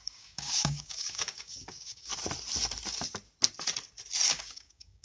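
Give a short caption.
Clear plastic blister packaging crinkling and rustling in stop-start bursts as it is handled.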